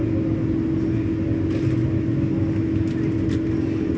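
Vande Bharat Express train running slowly into the platform: a steady low rumble with a constant hum running under it.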